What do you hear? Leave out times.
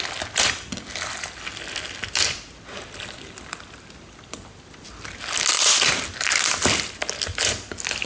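Hands kneading and stretching a mass of clear pink slime loaded with sequins, beads and glitter.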